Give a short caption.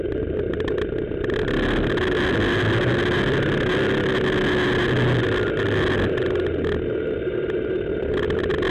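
BMW R1200GS Adventure's flat-twin engine pulling the motorcycle up a winding mountain road.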